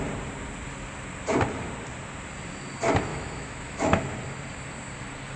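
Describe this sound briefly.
Mooncake encrusting and forming machine running with a steady hum, and four short mechanical swishes from its forming cycle.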